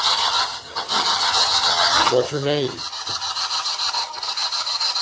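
Scanning radio static from a spirit box sweep: a steady hiss chopped several times a second, with a brief fragment of a voice about two seconds in.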